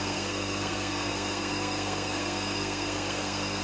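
Clarke bench grinder running steadily, its wire wheel brushing rust off a metal drill press cover held against it: a constant motor hum and whine under the scratch of the wire.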